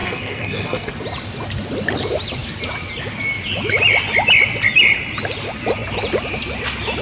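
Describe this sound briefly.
Outdoor garden ambience of many short, repeated high chirping animal calls, opening with a brief loud rush of noise.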